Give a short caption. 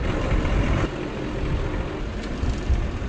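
Tractor-drawn crop sprayer travelling through a standing oilseed rape crop, heard from its boom: a steady rough rumble of wind on the microphone and the machine running, with crop brushing past.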